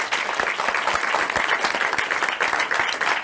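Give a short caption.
Applause from many people.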